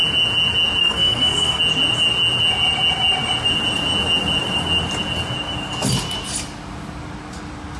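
Door-closing warning on a Singapore MRT Thomson-East Coast Line train: a steady high-pitched tone held for about six and a half seconds while the train doors and platform screen doors slide shut. The doors meet with a short thud about five and a half seconds in, and the tone stops just after; the train's low hum goes on.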